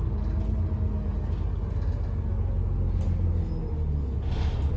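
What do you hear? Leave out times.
Interior sound of an Alexander Dennis Enviro400 double-decker bus on the move.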